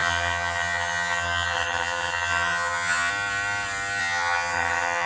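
Electric hair clipper switched on with a click, then running with a steady buzzing hum of its motor and blades; the tone shifts slightly about two and a half seconds in.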